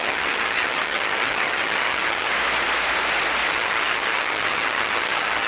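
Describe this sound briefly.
Large audience applauding, loud and steady.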